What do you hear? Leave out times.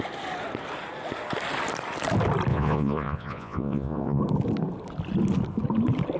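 Sea water lapping and splashing around a phone held at the surface, with many small ticks of water on the microphone.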